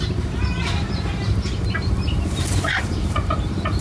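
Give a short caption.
Bantam chickens clucking: short, scattered clucks.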